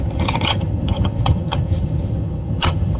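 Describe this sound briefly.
Small plastic clicks and rattles of a MiniDisc cartridge being handled and loaded into a Sony MZ-R30 MiniDisc recorder.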